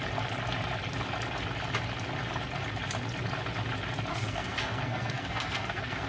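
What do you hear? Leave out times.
Hot oil sizzling and bubbling steadily around a whole chicken deep-frying in a pot, with a few sharp crackles now and then.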